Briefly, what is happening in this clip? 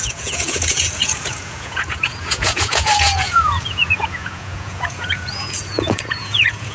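Grey francolin giving soft, faint clucking calls, with scattered faint ticks and scratches and a few brief rustling bursts.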